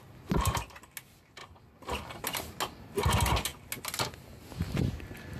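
1978 Kawasaki KD100M's two-stroke engine kicked over with the kickstarter and not starting: a clattering stroke about half a second in and a louder one around the middle, with smaller knocks after. The engine turns over against good compression.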